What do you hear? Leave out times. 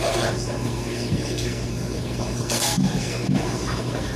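Hands working a wet clay coil on a cloth-covered worktable, giving a few faint soft knocks and rubs over a steady low room hum.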